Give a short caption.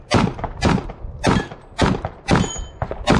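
Pistol fire on a practical-shooting stage.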